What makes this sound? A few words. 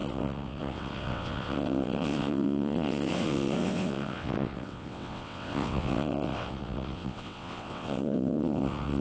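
dirt bike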